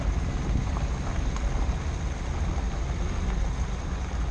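Dacia Duster driving on a rocky dirt track, heard from a microphone mounted outside the car by the wheel: a steady low rumble of tyre and wind noise, with a few faint clicks of gravel under the tyres.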